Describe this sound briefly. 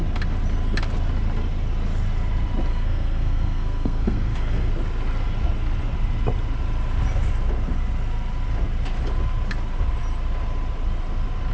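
Ford Ranger pickup crawling slowly over rocky ground, its engine running low and steady. Scattered clicks and knocks come from tyres and underbody on rock and gravel.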